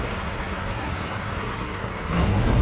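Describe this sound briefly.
Steady rush of air through an open aircraft door with the plane's engine underneath, heard from inside the cabin.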